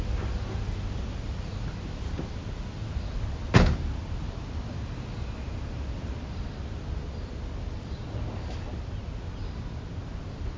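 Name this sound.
knock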